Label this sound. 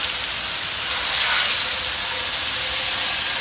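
pressure washer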